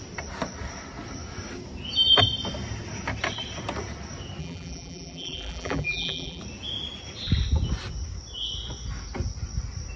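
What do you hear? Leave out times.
A steady high insect trill with scattered short bird chirps.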